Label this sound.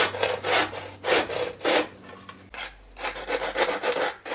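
handsaw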